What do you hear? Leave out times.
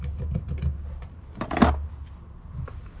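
Knocks, clunks and rattles of a petrol chainsaw and an oil bottle being handled on a workbench.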